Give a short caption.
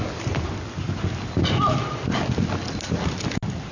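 Hoofbeats of a grey horse cantering on soft arena sand: a run of dull thuds with some sharper clicks.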